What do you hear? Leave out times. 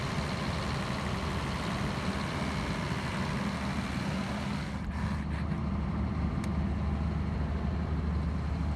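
JCB 350 kVA diesel generator with a Scania engine running steadily at constant speed inside its acoustic canopy.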